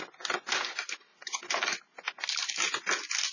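Plastic wrapper of a small Kinder chocolate crinkling as it is pulled out from behind an opened cardboard advent-calendar door: quick, irregular rustles and crackles.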